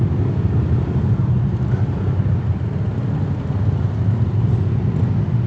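Motorcycle engines running as a group of bikes rolls slowly along a ferry's enclosed vehicle deck: a steady low rumble.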